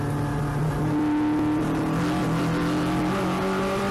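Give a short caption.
Onboard sound of an Alfa Romeo Giulia GTJ's 2-litre twin-cam four-cylinder racing engine accelerating hard, revs climbing steadily.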